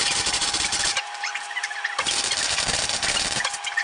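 Electric arc welding on steel: two crackling welds of a second or so each, the first stopping about a second in and the second starting just after two seconds and stopping near the end. A steady hum is heard in the gap between them.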